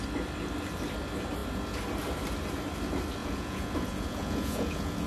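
Steady hum and bubbling of running aquarium equipment: an air pump feeding an air stone, and a filter. A lower hum grows stronger near the end.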